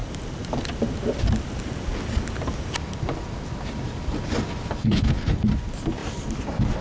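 Scattered light clicks and rustles with a few louder knocks between four and a half and five and a half seconds in: handling noise from the camera and from someone shifting inside an enclosed hunting stand.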